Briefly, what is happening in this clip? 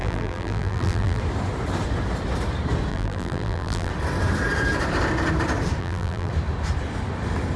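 CN freight train cars (hoppers, tank cars and boxcars) rolling past: a steady low rumble of steel wheels on rail.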